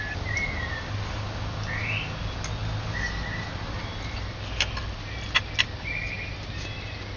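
Background birds chirping briefly several times over a steady low hum, with a few sharp clicks of the fork and plate being handled about four and a half to five and a half seconds in.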